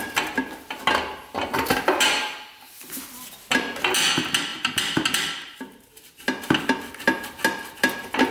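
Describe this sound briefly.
Hand tools working on metal parts.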